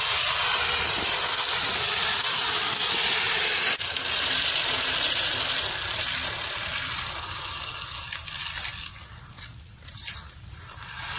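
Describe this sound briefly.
Radio-controlled truck's tires churning through wet grass and shallow water.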